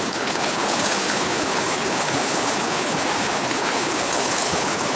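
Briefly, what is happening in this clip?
Steady outdoor city street ambience: an even wash of noise with faint scattered ticks.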